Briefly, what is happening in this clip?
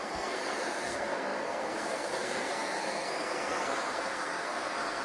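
Steady rushing noise, its upper tone slowly sweeping up and down.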